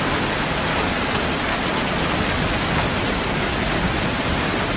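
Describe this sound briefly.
Steady rain falling.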